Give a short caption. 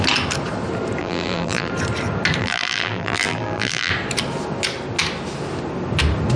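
Casino chips clicking and playing cards being swept across the felt of a blackjack table: a scattered series of sharp clicks and short swishes.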